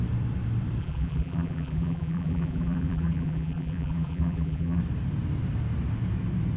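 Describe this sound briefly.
A car engine running at an even, steady drone with no change in pitch.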